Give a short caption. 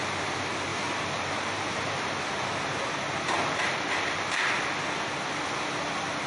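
Tunnel-type high-pressure crate washing machine running: a steady rush of water sprays over the hum of its pump and conveyor.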